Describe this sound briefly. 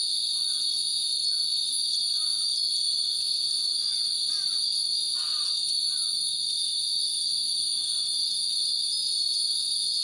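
Many hanging furin (Japanese wind bells) tinkling in the breeze over a steady, high insect drone typical of summer cicadas, with short falling chirps scattered throughout.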